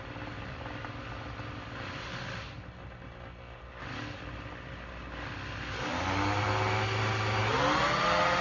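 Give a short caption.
Cordless drill driving a small drill-mounted water pump.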